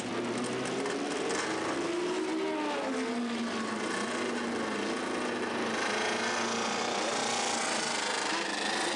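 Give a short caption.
Several historic sports-racing car engines running around the circuit, their pitch rising and falling as the cars accelerate, shift and go by, with a few engines overlapping at once.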